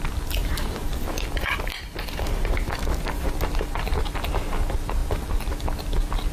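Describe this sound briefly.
Close-miked eating sounds of a soft cookies-and-cream dessert: wet chewing and mouth smacks, with clicks and scrapes of a metal spoon in the plastic tub. The small sharp clicks come in a dense, steady stream.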